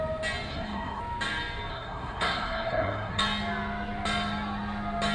Dexing Rd., Huwei Township - Mazu Pilgrimage activity
Firecrackers and fireworks, Many people gathered at the intersection, Baishatun Matsu Pilgrimage Procession, Mazu Pilgrimage activity